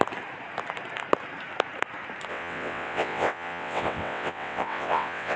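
Rain falling: a steady hiss, with frequent sharp, irregular ticks and taps of drops striking a hard surface close by.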